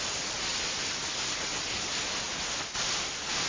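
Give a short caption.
Handsaw sawing into a wooden staff head in a series of short strokes.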